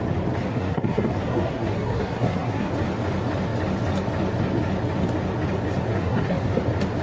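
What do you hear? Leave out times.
A fishing boat's engine running steadily with a low rumble.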